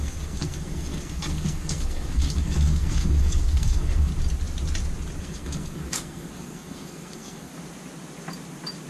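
Small clicks and scrapes of metal parts as a Holley carburettor is handled and taken apart with gloved hands, over dull knocking from the handling, with one sharper click about five and a half seconds in; quieter after that.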